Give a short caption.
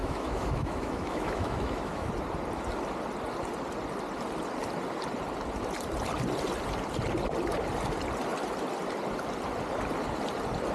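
Shallow river rapids running over rocks, heard close from a packraft floating through them, with scattered short knocks.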